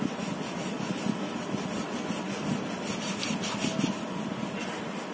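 Pencil strokes scratching lightly on paper while sketching, over a steady background hum.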